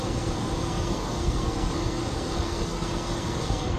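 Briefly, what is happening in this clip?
Diesel engines running at a low steady rumble.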